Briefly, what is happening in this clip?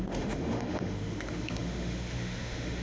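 Ozito drill running steadily, its chuck spinning the shaft of a scrap DC motor that is being driven as a generator.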